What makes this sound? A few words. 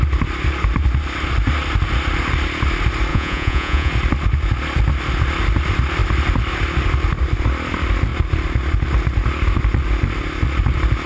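ATV engine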